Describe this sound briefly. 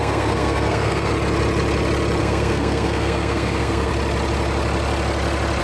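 Cummins ISL9 diesel engine of a front-load garbage truck.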